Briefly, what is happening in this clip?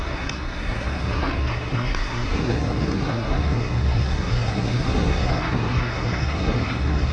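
Motorbike on the move: a steady low engine drone mixed with heavy wind rumble on the microphone.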